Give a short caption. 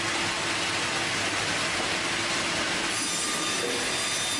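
Sawmill machinery sawing a log as it is fed through the cutting line: a steady noise of blades cutting wood.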